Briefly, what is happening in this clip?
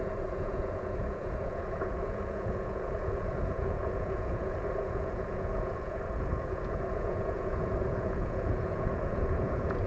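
Steady rumble of wind and tyre noise from an e-bike riding along an asphalt bike path, with a faint steady whine over it.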